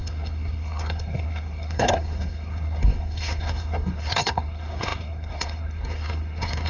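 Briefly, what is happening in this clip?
Metal clinks and clicks of a socket tool fitted onto the chainsaw's bar nut and turned to loosen it, with handling knocks of the plastic saw body. A few sharper clinks stand out, over a steady low hum.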